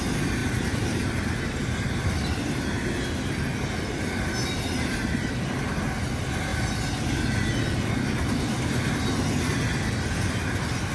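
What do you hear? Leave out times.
Double-stack intermodal freight cars rolling past at close range: a steady, loud rumble of steel wheels on rail.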